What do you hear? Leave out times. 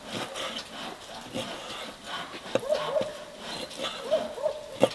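Knife cutting raw beef into cubes on a wooden chopping board.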